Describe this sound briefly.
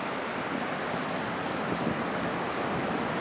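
Wind buffeting the microphone over choppy lake water splashing and lapping: a steady rushing noise that grows slightly louder.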